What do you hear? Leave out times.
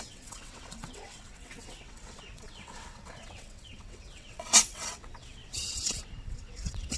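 Domestic chickens clucking and a rooster crowing.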